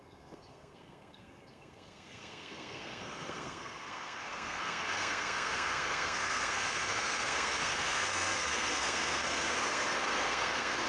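Potassium nitrate and sugar smoke bomb in a thick-walled 60 mm shell casing burning with a rushing hiss. The hiss starts about two seconds in, builds for a few seconds, then holds steady and loud.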